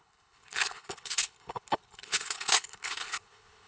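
A folding metal pocket stove being unfolded and set up by hand: several short metallic clinks and rattles as its panels are handled and fitted together, the loudest a little past two seconds in.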